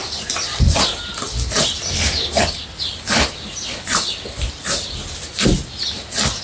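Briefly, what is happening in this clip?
Bread dough being kneaded by hand in a large aluminium basin.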